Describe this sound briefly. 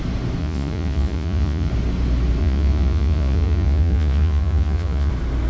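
Steady low hum inside a Bombardier MultiLevel commuter coach while the train stands at a station.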